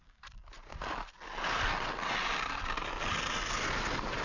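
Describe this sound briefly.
Steady rushing scrape of skis running over snow on a descent.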